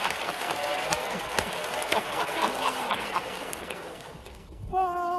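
Audience applauding in a recorded concert-hall video, the applause fading away over about five seconds; near the end a voice starts singing sustained, steady notes.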